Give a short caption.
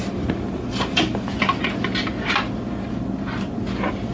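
A spatula knocking and scraping in a plastic mixing bowl as broccoli florets are moved onto parchment-lined baking sheets: scattered light clicks and rustles.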